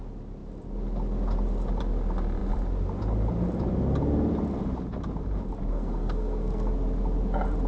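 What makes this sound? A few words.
motorhome engine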